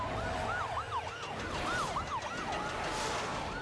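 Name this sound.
siren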